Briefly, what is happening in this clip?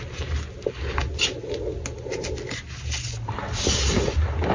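Hands squeezing and digging through a heap of powdered Friction Labs gym chalk.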